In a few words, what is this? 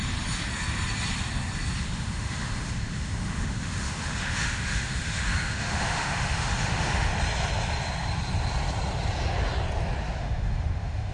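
jet engine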